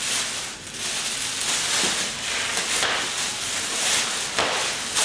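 Thin plastic shopping bag crinkling and rustling while wood litter and food scraps slide from a plastic cage tray into it, a steady crackle without a break.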